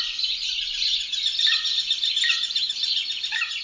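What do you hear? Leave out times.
Birdsong ambience: a dense chorus of small birds chirping.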